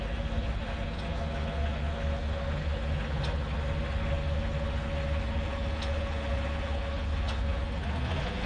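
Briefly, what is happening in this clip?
Compact tractor engine running steadily while its front loader raises a heavy LVL beam on pallet forks.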